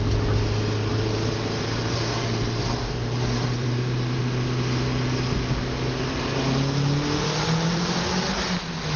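Turbocharged 1.8-litre four-cylinder of a Mazdaspeed Miata, with an aftermarket intake and catless downpipe, heard from inside the cabin pulling in second gear. The revs climb slowly, then rise quickly about seven seconds in and drop off sharply as the throttle is lifted near the end.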